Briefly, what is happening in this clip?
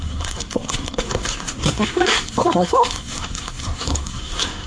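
Backyard hens clucking while they peck at food.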